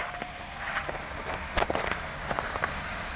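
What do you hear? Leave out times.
A few sharp clicks and knocks.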